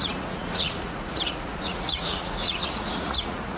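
Small birds chirping outdoors: short, high chirps repeating about twice a second, over a faint steady low hum.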